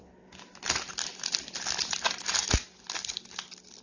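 Foil wrapper of a baseball card pack crinkling as it is handled and torn open, starting under a second in and running in quick rustling bursts, with a brief thump a little after halfway.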